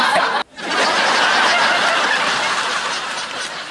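Laughter from a group of people. It breaks off briefly about half a second in, then comes back as a dense, many-voiced laugh that slowly fades.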